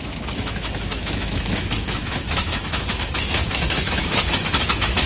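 Freight cars, covered hoppers followed by tank cars, rolling past on the rails: a steady low rumble of wheels on track with a quick run of clicks and clatter, growing louder.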